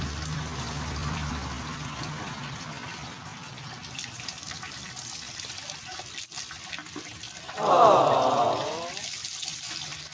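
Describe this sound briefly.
Water poured and splashing from a plastic dipper during an outdoor bucket bath, with trickling and dripping.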